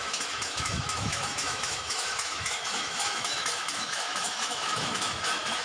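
Many people clapping and beating metal plates together, a dense, continuous clatter.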